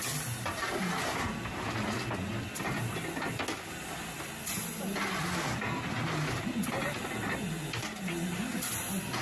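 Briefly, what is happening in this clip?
Steam locomotive hissing steam, with irregular loud blasts.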